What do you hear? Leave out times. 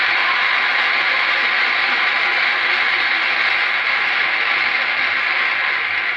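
Playback of the record's ending on the turntable.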